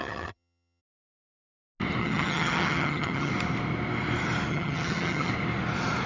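Engines of a large container ship and its escort tug passing close by: a steady low rumble with a faint steady whine. It starts after about a second and a half of silence near the beginning.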